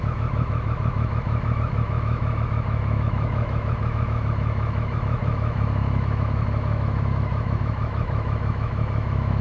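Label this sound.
motorcycle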